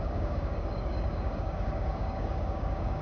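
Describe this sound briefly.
Diesel-electric locomotive idling: a steady low engine rumble with a hum of several steady tones.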